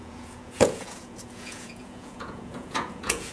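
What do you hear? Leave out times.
Hand tools working the parking brake cable clevis, pin and lock nuts on a 1949 Chevy 3100 truck.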